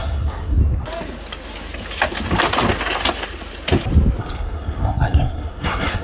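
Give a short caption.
Outdoor field sound with people's voices.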